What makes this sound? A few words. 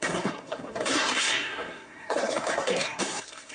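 cookware handling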